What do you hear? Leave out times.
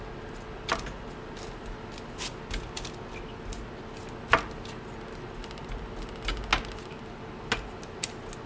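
Raw potato sticks being laid out by hand on a parchment-lined metal baking tray.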